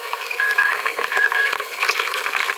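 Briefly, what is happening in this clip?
A metal tool working broken back-glass and adhesive residue off an iPhone 13 Pro Max frame, giving an irregular scratchy crackle with scattered sharp clicks.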